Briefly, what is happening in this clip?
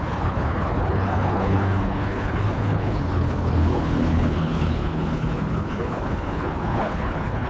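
Emergency-vehicle siren wailing.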